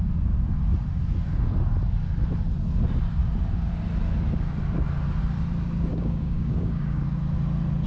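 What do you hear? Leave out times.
An engine running steadily at a constant speed, loud and low.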